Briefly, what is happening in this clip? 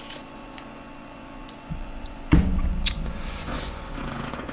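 Drinking from a plastic water bottle: small clicks and squishy mouth and swallowing sounds.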